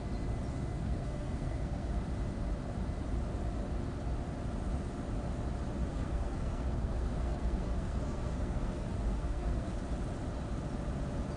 Lithuania, Kloviniai, at cell tower
buzzing of transformers and other (natural/unnatural) sounds
3 July, ~15:00